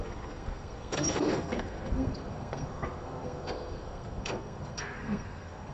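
Knocks and clunks of a person climbing aboard a small compact tractor on a wooden trailer deck, with the loudest clatter about a second in as he settles into the seat, then a few lighter knocks and a short creak near the end.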